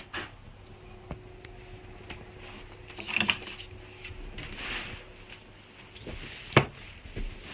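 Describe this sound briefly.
Rustling and light clicks of a shirt on a plastic hanger being handled close to a phone's microphone, irregular.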